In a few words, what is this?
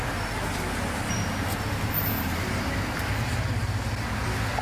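vehicle engine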